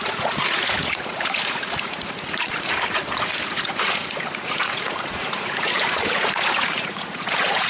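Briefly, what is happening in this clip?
Shallow muddy water splashing and sloshing in irregular bursts as a bamboo plunge basket is pushed down into it and a hand gropes inside the basket for fish, with short pauses in between.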